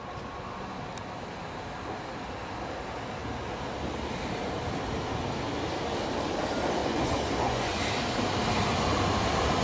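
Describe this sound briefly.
Hakodate City Tram streetcar running on street track, growing steadily louder as it approaches, with brief high-pitched wheel noise as it comes close.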